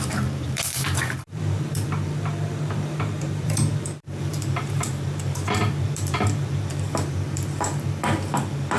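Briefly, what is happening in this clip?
Thick slime being kneaded, pressed and cut by hand, giving sharp sticky clicks and pops, with a low steady hum underneath.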